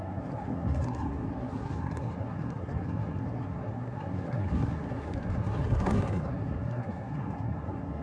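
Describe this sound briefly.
Caterpillar C13 ACERT diesel engine of a 2006 MCI D4500CL coach running steadily.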